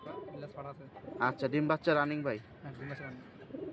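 Domestic pigeons cooing, with a man's voice over them.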